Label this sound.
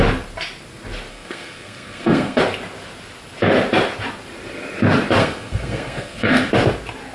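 knocks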